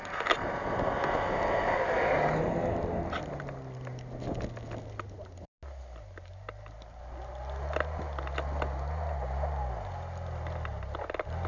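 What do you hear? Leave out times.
Lada Niva off-roaders' engines driving through snow. First an engine note that falls away.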